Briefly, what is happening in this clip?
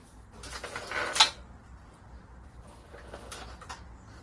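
Plastic rear bumper trim of a Toyota Tacoma being worked loose from the steel hitch reinforcement bar.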